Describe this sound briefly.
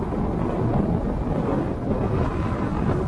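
Steady low rumble of a car driving: road and engine noise, with no clear tones or sudden sounds.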